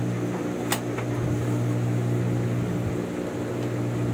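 Steady electric motor hum from an idling sewing machine motor, with two light clicks, about a second in and near the end.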